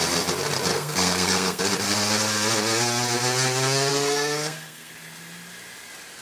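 Steam bursting out from under the lid of a pot of red-hot stones and shrimp after Shaoxing wine is poured onto the stones. It makes a loud hiss with a buzzing tone that rises in pitch, then cuts off sharply about five seconds in, leaving a faint hiss.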